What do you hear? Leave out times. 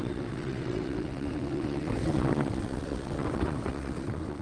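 Motorcycle riding through city traffic, heard from a phone mounted on the rider's helmet.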